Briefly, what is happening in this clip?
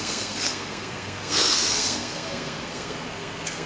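A man weeping into a microphone.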